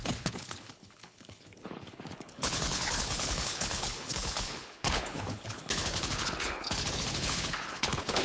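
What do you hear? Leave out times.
War-film battle sound.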